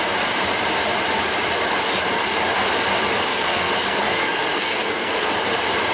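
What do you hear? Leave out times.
Rail wagons of a long track-maintenance train rolling past on a curve: steady wheel and rail noise with clickety-clack over joints and a continuous high wheel squeal.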